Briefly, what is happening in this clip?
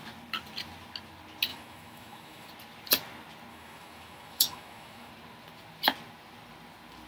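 Tarot cards being shuffled and laid out by hand: irregular crisp snaps and flicks of card stock, some sharper than others.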